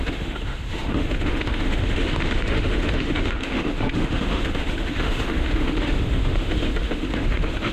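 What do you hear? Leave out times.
Mountain bike riding down a rough, rocky trail: tyres grinding over rock and dirt and the bike rattling with constant small knocks, under heavy wind rumble on the camera microphone.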